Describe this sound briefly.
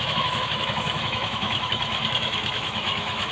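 Two-wheel power tiller's single-cylinder diesel engine running steadily under load, chugging with a fast, even firing beat as the machine drives through the field.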